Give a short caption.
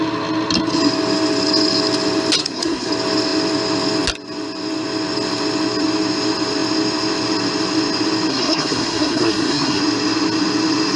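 Metal lathe turning aluminium: the spindle running steadily while the carbide insert takes a roughing cut at about 800 RPM and 14 thousandths per revolution.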